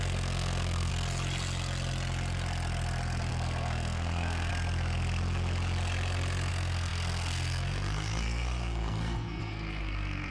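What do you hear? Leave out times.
Diesel tractor engine running loud and hard at steady high revs while the tractor is balanced on its rear wheels and spun in a wheelie stunt.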